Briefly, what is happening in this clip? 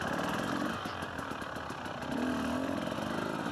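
KTM 300 EXC's two-stroke single-cylinder engine running under constantly changing throttle, with repeated short bursts of revs between steadier running.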